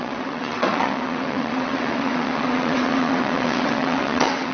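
Steady low hum over a constant hiss, with two light clicks, one about a second in and one near the end.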